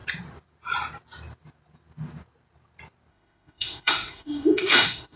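Spoon and fork clinking and scraping on a ceramic plate of rice and fish, in scattered short sounds, getting louder near the end with some brief mouth and voice sounds.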